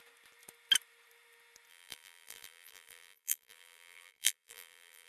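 Close-miked mouth sounds of eating roast chicken: wet smacks and clicks of chewing, a few of them sharp, about a half, three and four seconds in.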